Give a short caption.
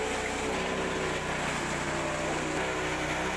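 A small engine running steadily, its pitch dipping and recovering a few times.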